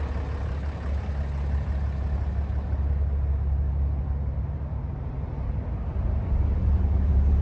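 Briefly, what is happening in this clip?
A 6.7-litre Cummins inline-six turbo diesel idling steadily.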